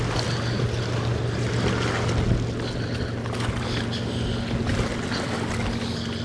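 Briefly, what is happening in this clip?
Boat motor running with a steady hum.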